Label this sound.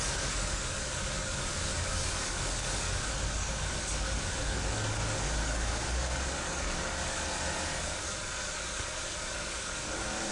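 background rumble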